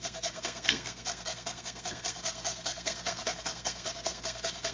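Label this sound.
grater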